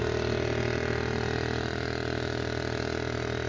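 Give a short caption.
A 1937 Evinrude Fisherman two-stroke outboard motor running steadily, driving a small boat along.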